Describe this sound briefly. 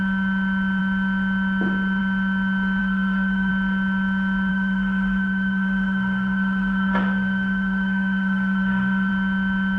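Steady electrical hum made of several fixed tones at once, a low hum the strongest with thinner whines above it, with a couple of faint knocks in the room.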